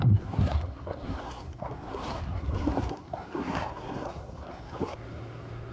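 Muddy paddy-field water sloshing and splashing in irregular strokes, with a blast of wind on the microphone at the start. About five seconds in it cuts suddenly to a tractor engine running steadily.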